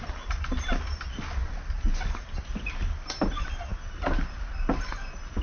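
Footsteps on the wooden plank deck of a suspension footbridge, sharp knocks about two a second over a steady low rumble.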